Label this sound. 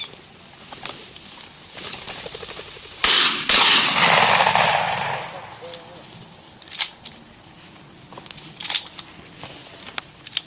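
shotgun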